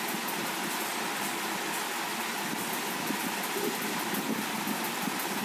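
Steady background noise: an even rush with a faint hum, unchanging throughout and with no distinct events.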